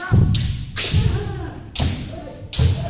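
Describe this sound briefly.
Kendo practice on a wooden dojo floor.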